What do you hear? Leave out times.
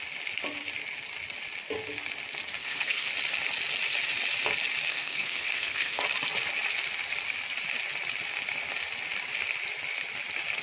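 Small whole brinjals sizzling steadily in hot oil in a kadhai. A few light clicks of the spatula against the pan come as they are turned.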